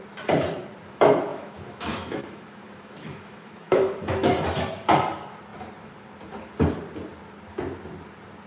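Kitchen dishes and containers knocking and clinking as things are shifted about: about ten separate knocks at irregular spacing, some with a short ring.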